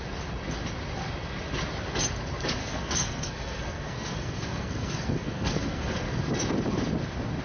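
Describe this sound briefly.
Freight train of hopper cars rolling past at steady speed: a constant rumble of steel wheels on rail with a running clickety-clack and many sharp clanks as the wheels cross rail joints.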